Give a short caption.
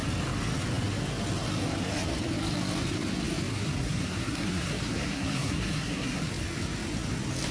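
A steady low rumble.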